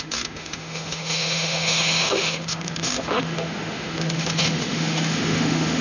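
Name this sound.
cordless drill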